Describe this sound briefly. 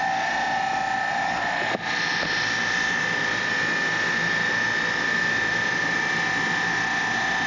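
Carrier commercial air-conditioning unit with a newly installed 06E semi-hermetic compressor running under charge, giving a loud, steady machinery drone with a high whine.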